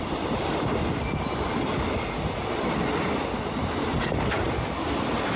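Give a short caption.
An EF64 electric locomotive hauling a container freight train passes through a station without stopping.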